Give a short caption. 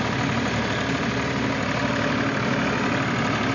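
Diesel tractor engine running steadily under load while it drives a tractor-mounted reaper through standing rice (paddy), cutting the crop.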